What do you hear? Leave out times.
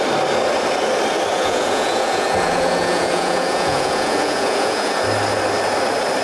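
Steady cabin noise from a C-141B Starlifter's four Pratt & Whitney TF33 turbofan engines and airflow, heard from inside the aircraft.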